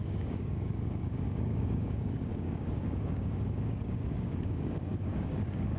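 Steady engine and road noise from a moving Vespa scooter, mixed with the motorcycles riding close behind it.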